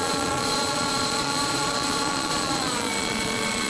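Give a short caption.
Model plane's motor and propeller whining steadily, heard from the onboard camera.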